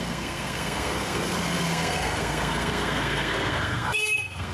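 Motor scooter engine passing close, its noise swelling over a few seconds, then a brief, loud, high beep near the end.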